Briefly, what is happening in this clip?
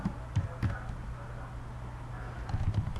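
Typing on a computer keyboard: three runs of quick key clicks with short pauses between, over a steady low hum.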